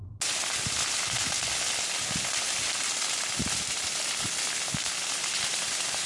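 Brush fire burning: a steady crackling hiss with many scattered sharp pops, cutting in abruptly about half a second in.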